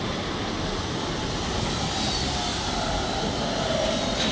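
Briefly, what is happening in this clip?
Wuppertal Schwebebahn suspended monorail car running in along its overhead steel girder track and into the station.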